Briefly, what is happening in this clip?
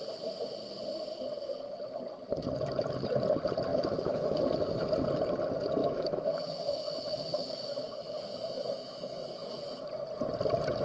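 Scuba diver breathing through a regulator underwater: a hissing inhale alternating with a longer rush of bubbling exhale, about four slow breaths.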